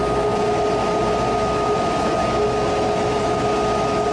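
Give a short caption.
Interior of a Kawasaki metro train pulling away and accelerating: the Mitsubishi Electric SiC VVVF traction inverter and motors whine, the tones rising in pitch as speed builds, over a steady hum and running noise. A short series of high beeps.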